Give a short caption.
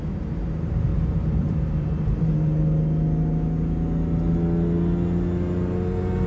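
Supercharged Mitsubishi 3000GT V6 heard from inside the cabin, pulling hard under load.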